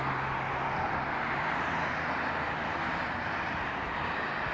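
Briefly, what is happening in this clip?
Cars passing on a multi-lane suburban road: steady tyre and engine noise that swells and eases as vehicles go by.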